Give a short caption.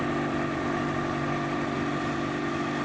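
115 hp outboard motor running at a steady, unchanging speed while the boat tows a tube.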